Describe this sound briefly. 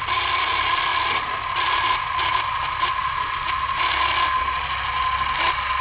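Film projector running, a steady mechanical clatter with a constant whine.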